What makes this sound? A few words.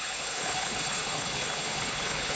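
RC car motor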